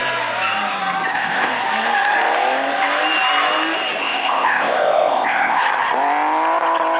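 BMW E30 rally car's engine revving hard through a hairpin, the pitch dropping and climbing again several times, with tyres squealing and skidding as the car slides. Near the end it revs up to high, steady revs as it accelerates out of the bend.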